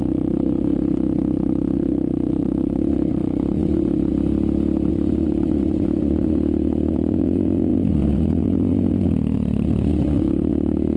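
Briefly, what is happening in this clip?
Yamaha 125 dirt bike engine running steadily under throttle on a trail ride, its pitch dropping and climbing again several times as the throttle is eased and reopened.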